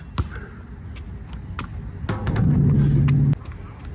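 Basketball bouncing on an outdoor asphalt court, a handful of separate bounces at an uneven pace. A steady low hum comes in a little past halfway and cuts off suddenly about a second later.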